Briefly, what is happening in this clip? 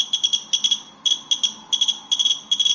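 Radex Geiger counter clicking rapidly, each detected particle a short high beep, the counts coming in dense irregular runs from the radium-painted hands of an old watch at about 2.4 microsieverts per hour.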